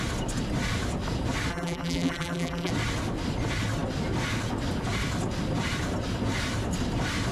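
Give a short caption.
W class steam locomotive running along the line.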